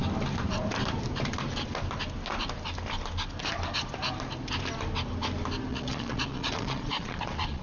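Shih Tzu panting in quick, close breaths as it trots on a leash, with frequent short clicks among the breaths.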